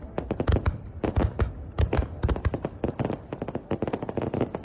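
Fireworks display in a dense barrage: shells bursting in rapid, overlapping bangs and crackles, several a second, with no let-up.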